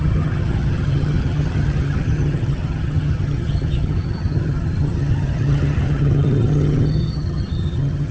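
Busy street traffic of motorbikes and cars at an intersection, a steady low rumble of engines and tyres.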